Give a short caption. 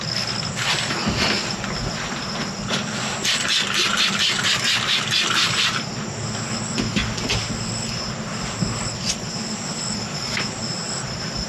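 Crickets chirping steadily in the background.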